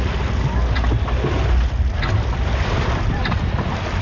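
Dragon boat out on the water: wind buffeting the microphone over a wash of water noise, with a short sharp stroke sound recurring about every second and a quarter.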